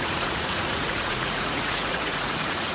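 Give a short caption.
Pilaf broth (zirvak) boiling hard in a large cast-iron kazan under a heap of freshly added rice, making a steady, rain-like bubbling hiss.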